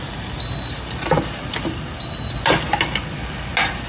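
Metal tongs and wooden skewers clicking against the grill plate of an air-fryer basket as kebabs are laid in: a few scattered sharp clicks, two of them louder, the louder pair near the end.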